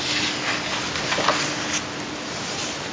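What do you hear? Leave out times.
Pages of a large photo book being turned by hand.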